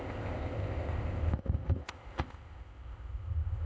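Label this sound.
dump truck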